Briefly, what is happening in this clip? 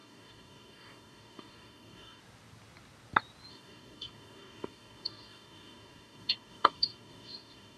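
Tennis balls in a practice rally on a hard court.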